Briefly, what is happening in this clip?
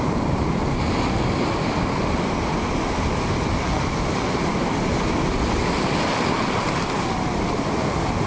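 Sea surf breaking over rock ledges and washing across the rocks, a steady rush of waves.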